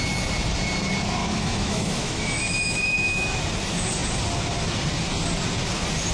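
Steady low rumble of road traffic, with a faint brief high tone about three seconds in.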